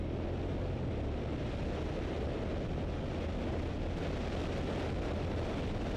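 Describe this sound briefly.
2005 Suzuki SV650's V-twin engine running under way.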